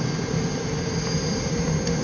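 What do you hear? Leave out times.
Airliner cabin noise of a Boeing 757 on the ground: a steady engine rumble with a thin high whine.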